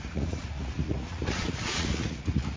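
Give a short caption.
Brown kraft packing paper being handled and crumpled, a continuous crinkling rustle with many small crackles and a low rumble of handling.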